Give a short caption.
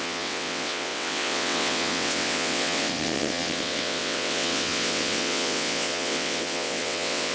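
Ocean surf breaking and washing up the shore, the noise swelling and ebbing slowly, with wind buffeting the microphone.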